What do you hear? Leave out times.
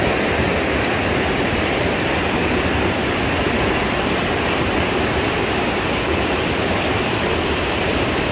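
Mountain stream rushing over rocks in shallow rapids, a steady full rushing noise.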